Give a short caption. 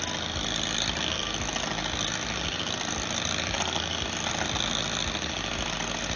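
Electric hand mixer running steadily, its beaters whipping egg whites and sugar in a glass bowl.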